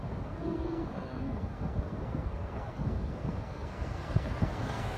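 Wind buffeting the microphone while travelling along a road, a steady low rumble with no break.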